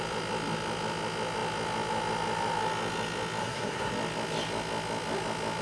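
Nespresso Vertuo coffee machine brewing an espresso: a steady mechanical hum as the coffee runs into the cup.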